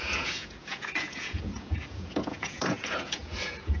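Hobby knife trimming styrene strip ends off a small plastic model crate: faint scraping, then a few sharp clicks in the second half.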